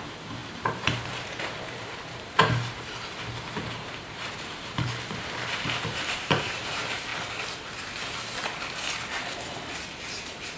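Filter paper rustling and crinkling as it is folded over a blob of urushi lacquer, rolled up and twisted to squeeze the lacquer through. A few soft knocks stand out, the sharpest about two and a half seconds in.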